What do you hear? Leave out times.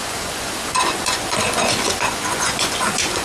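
Long metal fire tongs poking and shifting lumps of charcoal under a wire grill in a charcoal brazier.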